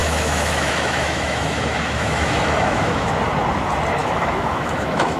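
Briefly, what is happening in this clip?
Twin-turboprop airliner's engines at takeoff power during the takeoff roll: a steady low propeller drone.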